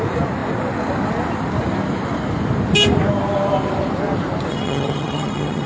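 A short car horn toot about two and a half seconds in, over a steady din of traffic and indistinct voices.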